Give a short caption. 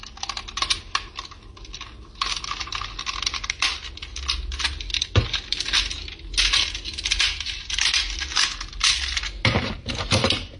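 Power Rangers bison Zord toy being folded and fitted together by hand: parts clicking, snapping and rattling irregularly.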